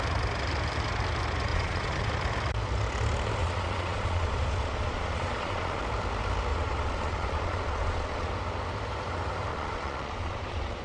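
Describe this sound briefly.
Diesel tractor engines running steadily under load while working the soil.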